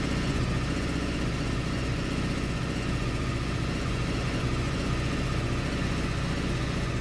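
Sport motorcycle engine idling steadily through an aftermarket exhaust, at an even pitch that does not rise or fall.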